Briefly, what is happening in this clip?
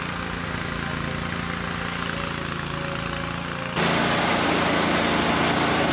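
Toro Multi-Force tool carrier's engine running steadily while its power broom spins, sweeping icy snow off pavement: a steady engine hum under a dense rushing brush noise.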